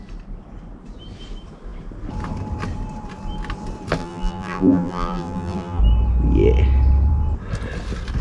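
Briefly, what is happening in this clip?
Hand dolly pot crushing gold-bearing ore.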